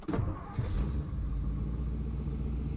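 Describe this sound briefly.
1950s Ford car being started with the key.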